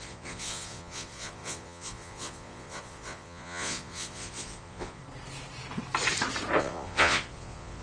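Pencil sketching on paper: a run of short, light, scratchy strokes, with a few louder strokes near the end.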